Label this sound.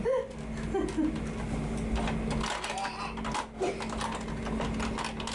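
plastic toy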